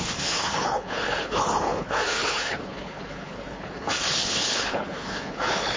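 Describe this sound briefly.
A man breathing hard and forcefully as he presses a barbell through bench-press reps.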